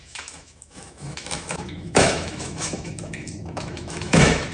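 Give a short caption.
Cardboard microwave box being handled and opened: scraping and rustling of the cardboard, with several sharp knocks and thumps.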